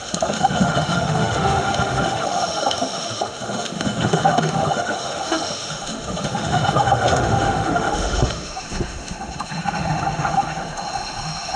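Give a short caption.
Scuba diver breathing through a regulator underwater.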